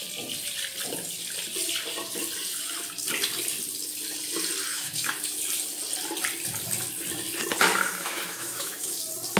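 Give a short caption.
Water running from a tap into a sink, with repeated splashing as cleanser foam is rinsed off a face by hand.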